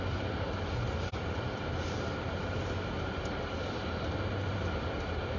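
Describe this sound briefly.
Steady low rumble of a car driving, heard from inside the cabin: engine and tyre noise on a snow-covered road.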